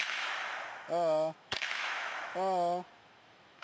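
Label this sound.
rifle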